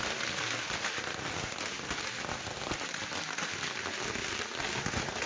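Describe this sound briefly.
Firecrackers going off in a dense, steady crackle of many small sharp pops.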